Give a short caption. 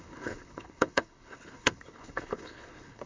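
Plastic seat-track bolt covers being pressed back into place by hand: a scattered series of short, sharp plastic clicks and taps.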